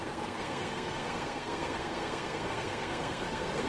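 Passenger train running along the track: a steady, loud rumble and rattle of wheels on the rails, heard close beside a moving coach.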